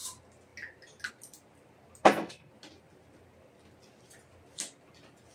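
Small wet mouth clicks and soft ticks as something is put in the mouth, then faint handling of playing cards on a table, with one sharp, louder knock about two seconds in and a lighter tick near the end.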